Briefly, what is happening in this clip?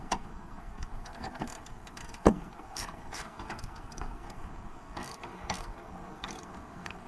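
Socket ratchet wrench clicking in short, irregular runs of sharp ticks as a seat-mounting bolt is tightened.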